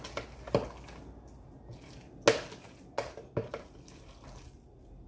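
A spoon stirring a wet crab-meat and cracker mixture in a plastic tub: soft squishing broken by several sharp knocks of the spoon against the plastic, the loudest about two and a half seconds in.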